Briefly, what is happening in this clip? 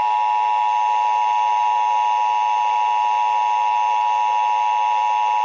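Emergency Alert System attention signal.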